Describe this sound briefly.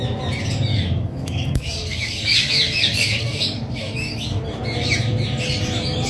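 Lovebird screeching over and over in harsh, rapid squawks while held for a beak trim with a nail clipper. The calls come in runs.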